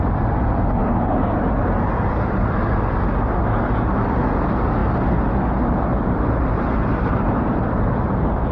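Steady road traffic noise, an even hum with no single vehicle passing out clearly.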